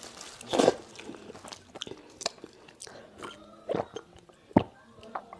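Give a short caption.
Close-up eating sounds of a person eating handmade wheat noodles: slurping noodles in and chewing, with scattered wet mouth clicks.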